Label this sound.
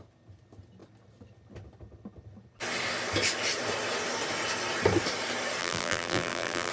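vacuum cleaner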